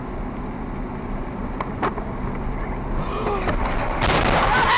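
Car driving on a wet, slushy road, heard from inside the cabin as steady engine and tyre noise. About four seconds in, a loud rushing noise lasts about a second.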